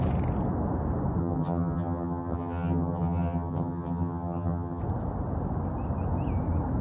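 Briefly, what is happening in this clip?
Small songbirds at a winter feeder calling: many short, high chips and quick falling whistles scattered throughout, over a steady low background rush.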